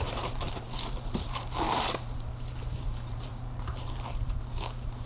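Hands handling a padded camera bag and a piece of cardboard: irregular rustling and small clicks, with one louder rustle about two seconds in, over a steady low hum.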